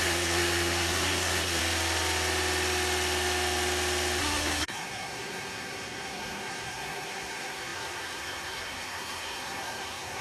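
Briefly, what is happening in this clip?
2009 Toyota Corolla's 1.8-litre four-cylinder (2ZR-FE) engine running steadily at a raised idle of about 2000 rpm while SeaFoam spray is fed into its intake.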